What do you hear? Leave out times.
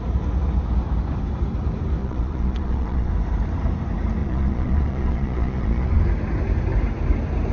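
Steady engine and road noise heard on board a Leyland Olympian double-decker coach on the move, mostly a low, even rumble.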